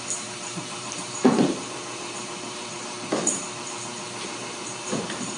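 Steady background hiss with a few short soft scuffles from kittens playing on a tile floor, the clearest about one and a half seconds in and the others spaced roughly two seconds apart.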